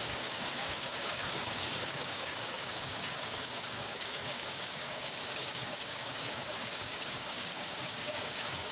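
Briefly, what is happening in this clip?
Very heavy rain pouring steadily onto a flooded concrete yard and leafy trees, an even, unbroken wash of noise.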